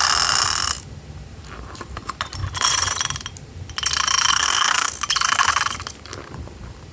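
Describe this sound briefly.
Thick slime squelching as a hand squeezes it out through the neck of a rubber balloon, in about seven separate wet bursts.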